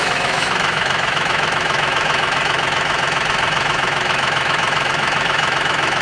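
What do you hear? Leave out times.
John Deere utility tractor's diesel engine running steadily while its pallet forks lift and set down a water trough.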